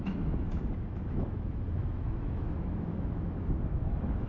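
Steady low rumbling noise with a couple of light clicks in the first second.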